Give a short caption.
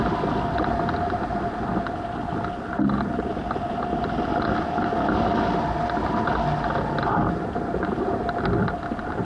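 Wind rushing past a hang glider in flight, with a steady whistling tone held throughout. Half a dozen sharp knocks break through at irregular intervals.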